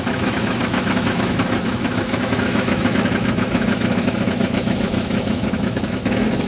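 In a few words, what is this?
model aircraft engine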